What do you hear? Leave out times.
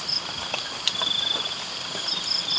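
Insects chirping in the open.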